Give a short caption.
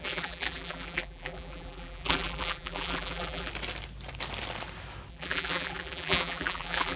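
Plastic wrapping around packs of yarn crinkling as they are picked up and handled.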